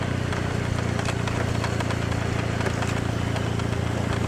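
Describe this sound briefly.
A vehicle's engine drones steadily with road noise, heard from inside the moving vehicle.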